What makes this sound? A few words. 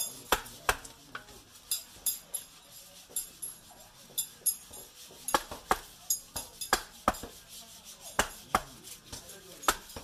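mallet and chisel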